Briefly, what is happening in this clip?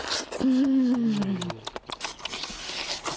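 Close-up eating sounds of cooked octopus being bitten and sucked.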